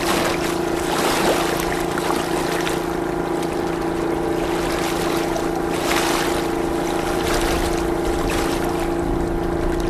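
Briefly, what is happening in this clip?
Boat engine running with a steady drone that holds an even pitch throughout, with a few short rushes of noise over it.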